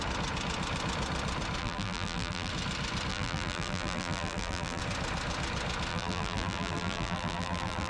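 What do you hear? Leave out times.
John Deere Model L's 1.1-litre two-cylinder engine running steadily while the tractor pulls a plough, heard close up from the tractor itself, with fast, even firing pulses.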